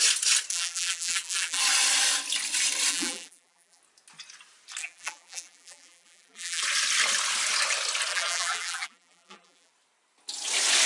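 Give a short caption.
Cabbage being shaved with a hand-held metal slicer, rapid scraping strokes one after another.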